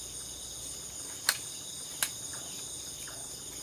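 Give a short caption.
A steady chorus of night insects, crickets, a layered high-pitched trilling that never lets up. A few sharp clicks stand out over it now and then.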